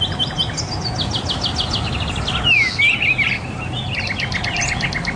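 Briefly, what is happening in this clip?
Several songbirds singing at once: fast trills, rapid runs of repeated notes and sharp chirps overlapping.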